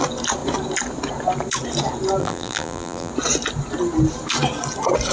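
Close-up eating sounds: chewing and lip smacks, heard as scattered sharp clicks and wet snaps, as goat-head curry is eaten by hand.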